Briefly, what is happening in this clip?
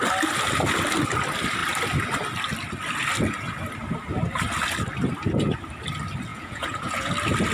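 Choppy sea water sloshing and slapping against the side of a small fishing boat in irregular surges, with a faint steady high whine behind it.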